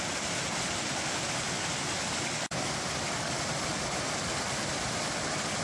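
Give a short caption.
Steady rush of Soco Falls and its rocky mountain stream, water falling and tumbling over rock.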